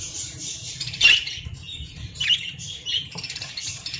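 Budgerigars chirping and chattering in short high-pitched calls, the loudest about a second in, with a quick run of soft ticks near the end.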